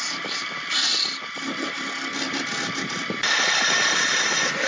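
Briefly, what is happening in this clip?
Wood lathe turning a wooden vase blank while a hand-held gouge cuts into it, a rough scraping, rasping cut with many short catches, over the lathe motor's steady whine.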